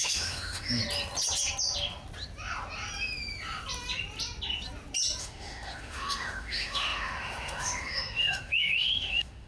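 A cage full of spiderhunters (pijantung) chirping: many short, sharp calls and quick sliding notes overlapping, with louder single chirps every second or two.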